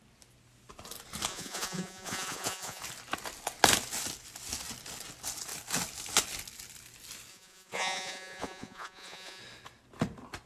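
Clear plastic shrink-wrap being torn and crumpled off a sealed box of trading cards: a dense crackling full of sharp snaps, starting about a second in and loudest about four seconds in.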